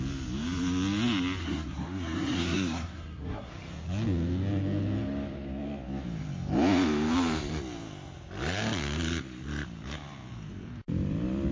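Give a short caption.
Yamaha YZ250F four-stroke single-cylinder motocross bike engine revving hard and backing off again and again as it rides the track, its pitch rising and falling with each burst of throttle.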